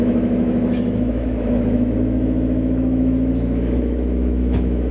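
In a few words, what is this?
car engine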